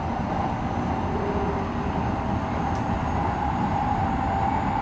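Keikyu New 1000 series early stainless-steel electric train running at speed, heard from the driver's cab: a steady rumble of wheels on rail with a steady hum over it.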